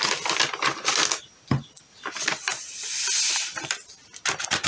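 Paper rustling and crackling as a sheet is picked up and folded, with a soft hiss about midway of loose embossing powder sliding off the paper back into its jar.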